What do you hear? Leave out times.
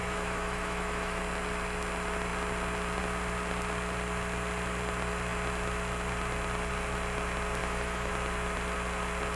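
Steady electrical hum with a layer of static hiss: several fixed tones held without change, and no other sound.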